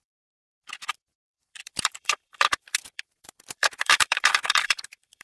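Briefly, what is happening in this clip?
Scattered clicks and knocks of pine blocks and hand tools being handled on a wooden workbench.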